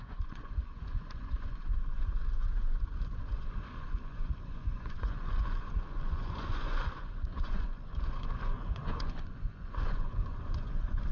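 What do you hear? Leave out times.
Mountain bike descending a fast dirt and gravel trail: wind buffeting the microphone over the hiss of tyres on the dirt, with frequent short rattles and knocks from the bike over bumps and stones.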